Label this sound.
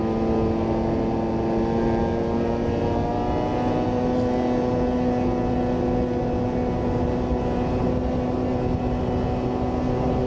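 snowmobile engine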